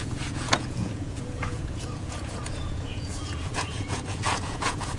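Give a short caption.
A large knife cutting and peeling the thick rind of a pomelo: irregular scraping and slicing strokes with scattered sharp clicks, some where the blade knocks the bamboo slat table.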